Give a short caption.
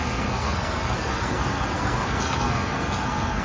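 Outdoor ambience: a steady low rumble with a few faint ticks.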